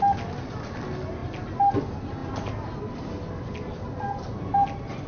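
Supermarket checkout barcode scanner beeping as items are scanned: four short, single beeps of the same pitch a second or more apart, one of them fainter, over light clatter at the counter.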